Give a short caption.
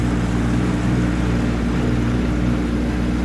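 Boat engine running at a steady speed under way, a constant hum with a rushing wash of water and wind noise over it.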